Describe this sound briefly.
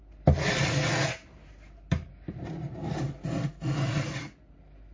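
Billhook knife blade pushed across a 600-grit sharpening stone in repeated strokes.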